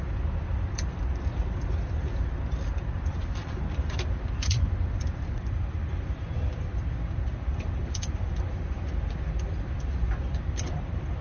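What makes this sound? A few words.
wires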